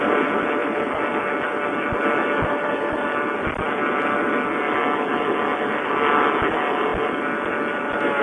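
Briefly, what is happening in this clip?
Vittorazi Moster two-stroke single-cylinder paramotor engine running under power as the trike climbs out.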